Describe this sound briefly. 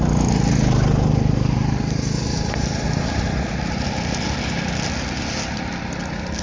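A motor vehicle passes along the road.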